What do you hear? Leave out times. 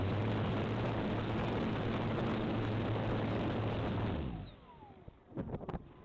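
Onboard sound of an RC Sukhoi Su-26 aerobatic model in flight: its engine and propeller running loud.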